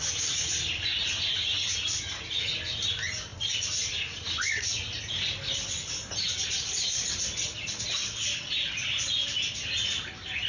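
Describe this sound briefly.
A flock of cockatiels chirping and chattering continuously, many short calls overlapping, with a few louder rising calls standing out.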